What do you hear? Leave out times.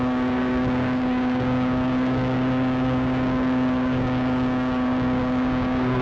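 Model Cessna airplane's motor and propeller running at steady cruise power, a loud, even drone of nearly constant pitch with a light rush of air, picked up close by the onboard camera. The pitch dips slightly a couple of times.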